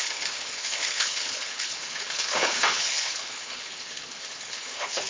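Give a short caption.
Chicken cutlets sizzling in olive oil in a frying pan, with a few sharp clicks and scrapes of a metal fork against the pan as the cooked cutlets are lifted out.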